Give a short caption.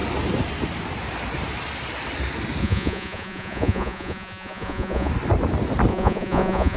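Wind buffeting the phone's microphone, rising and falling unevenly, over the noise of a city street.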